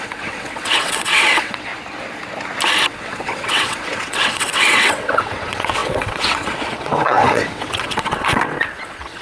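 Pack of African wild dogs mobbing a wildebeest at close range: a run of short, irregular animal calls and scuffling. Two louder sharp sounds come near the end, about a second apart.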